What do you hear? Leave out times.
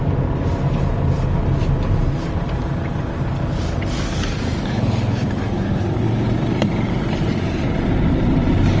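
Car cabin road noise: the car's engine and tyres rumbling steadily over a rough, partly unpaved road.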